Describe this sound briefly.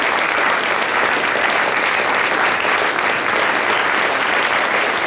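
Studio audience applauding, a steady sustained round of clapping.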